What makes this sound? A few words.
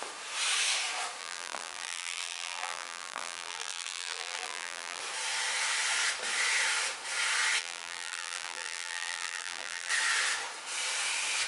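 cloth rubbing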